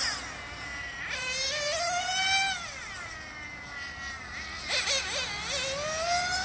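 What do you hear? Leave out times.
Small two-stroke glow engines of nitro RC touring cars (Xray NT1) screaming at high revs.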